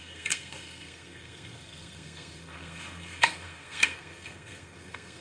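Three sharp clicks of chicken and fingers knocking against a ceramic plate while raw chicken is coated in flour by hand, over a steady low hum.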